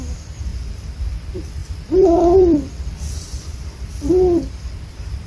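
A person humming short closed-mouth "mm" sounds: two clear hums about two and four seconds in, the first the longer, with fainter ones before, over a low steady room rumble.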